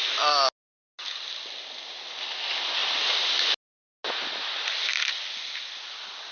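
Ocean surf washing up a sandy beach: a steady rushing hiss mixed with wind on the microphone. It is broken twice by about half a second of total silence.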